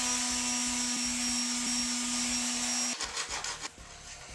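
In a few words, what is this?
power tool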